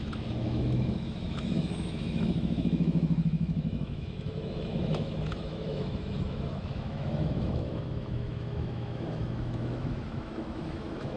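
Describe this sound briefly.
Motor vehicle traffic heard from a moving bicycle, with a low rumble of wind and road throughout.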